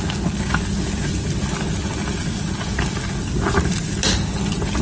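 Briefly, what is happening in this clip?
A metal spoon stirring instant noodles in broth in a stainless steel saucepan, with faint scraping and three sharp clinks of spoon on pan.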